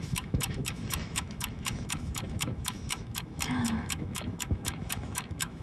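Fast, even ticking like a clock or timer, about four ticks a second, marking the wait while a letter is silently counted through.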